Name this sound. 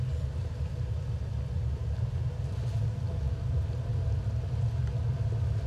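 ladle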